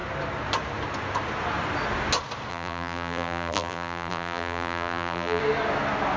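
Steady background noise of a large, echoing hall, with faint distant talking in the second half and a few sharp clicks.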